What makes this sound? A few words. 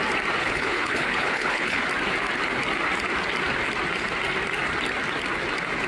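audience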